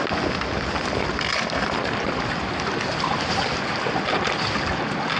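Thick mooring ropes being handled and hauled around a metal bollard on a concrete quay, giving scattered sharp knocks and scrapes over a steady background hiss of wind.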